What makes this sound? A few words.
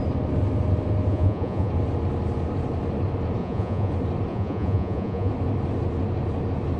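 bus engine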